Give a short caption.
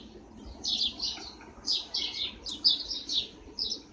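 Garden birds chirping in a fast, continuous chatter of short high chirps.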